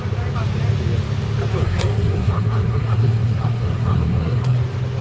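A steady low rumble that swells through the middle and eases about four and a half seconds in, with faint distant men's voices calling over it and one sharp knock about one and a half seconds in.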